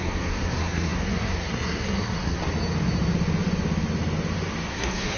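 Steady low background rumble and hiss, with a single sharp click near the end.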